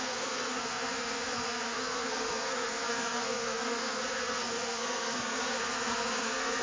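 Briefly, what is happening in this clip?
A dense crowd of honey bees buzzing steadily at a hive entrance: a robbing frenzy, with bees from other colonies raiding the hive during a nectar dearth.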